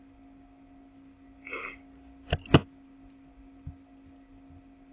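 Two sharp clicks about a fifth of a second apart, typical of a computer mouse being double-clicked, come just after a short rustle; a fainter click follows a second later. A steady low electrical hum runs underneath.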